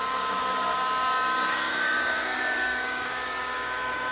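Nitro radio-controlled helicopters, a Gaui NX7 and an Align T-Rex 700 Nitro, flying at head speed: a steady high engine whine with several tones over a rushing rotor noise, swelling slightly as a helicopter passes.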